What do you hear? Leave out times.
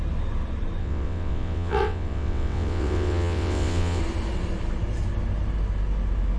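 Bus diesel engine labouring under load on a steep uphill climb, heard from inside the bus as a loud, steady low rumble.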